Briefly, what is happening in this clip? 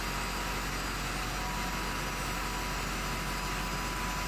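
Chevrolet C5500's Duramax 6.6-litre V8 turbo-diesel engine running steadily at idle. A faint high steady tone sounds now and then over it.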